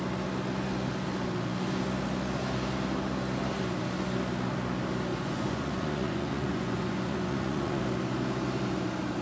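JCB 3DX backhoe loader's diesel engine running steadily under load as the front loader bucket pushes and levels loose soil. The engine note eases off near the end.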